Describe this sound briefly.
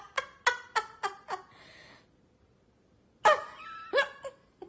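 A person laughing in quick runs of pitched 'ha' pulses, with a breathy gasp between the two runs.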